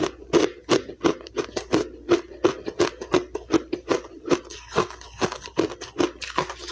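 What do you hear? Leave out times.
Close-up crunching and chewing of crushed, refrozen ice in the mouth.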